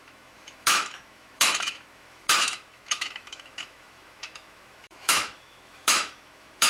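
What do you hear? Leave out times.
Hand hammer striking the top die of a blacksmith's guillotine tool on the anvil.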